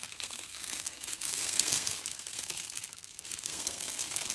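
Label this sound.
rustling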